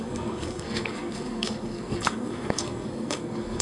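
A man biting into and chewing a sandwich close to the microphone, with sharp moist mouth clicks about twice a second.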